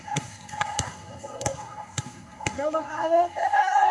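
Volleyball smacks on an outdoor court: about five sharp separate impacts in the first three seconds, then players' voices shouting and calling over the last second or so.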